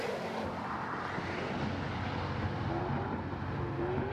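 A car engine running hard at speed. Its pitch glides down and then up again, and there is a heavy rush of noise. The sound cuts in suddenly.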